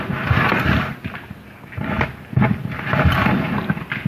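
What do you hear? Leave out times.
Electrical wire being drawn through a hole in a cardboard box wall: irregular rustling and scraping of wire against cardboard, with a few sharp knocks as the box is handled.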